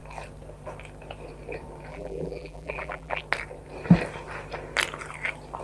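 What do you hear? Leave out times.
Close-miked eating sounds: a person chewing and biting through forkfuls of carbonara pasta and a slice of homemade corn-topped pizza, a steady run of short mouth clicks with a few louder ones.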